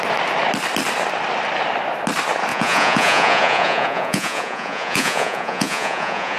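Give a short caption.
Rifle fire from a line of prone shooters.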